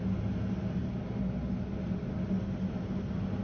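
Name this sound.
angle grinder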